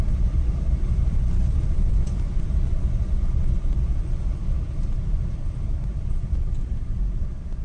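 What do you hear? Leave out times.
Car driving slowly, heard from inside the cabin: a steady low rumble of engine and tyres.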